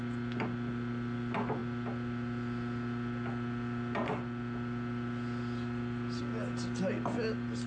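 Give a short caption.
Steady electrical mains hum, with scattered light clicks and knocks of metal parts being handled on a lathe.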